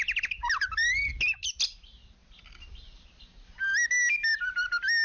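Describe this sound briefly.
White-rumped shama singing in two loud bouts.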